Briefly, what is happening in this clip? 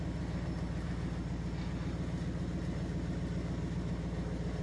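Vehicle engine running while driving through soft beach sand, heard from inside the cab.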